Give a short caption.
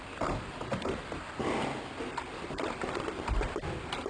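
A cat scuffling with a wooden table leg on carpet.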